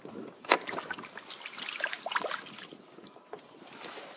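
Water splashing and sloshing beside a kayak hull as a black drum is held in the water by fish grips, with scattered small knocks and one sharp knock under a second in.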